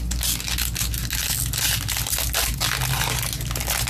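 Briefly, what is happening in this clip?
Foil Magic: The Gathering booster pack wrapper being torn open and crinkled by hand: a few light clicks.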